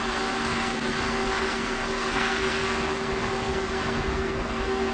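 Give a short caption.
A steady mechanical hum of unchanging pitch over an even hiss.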